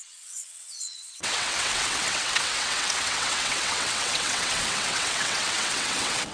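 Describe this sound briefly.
Birds chirping over a steady high insect trill.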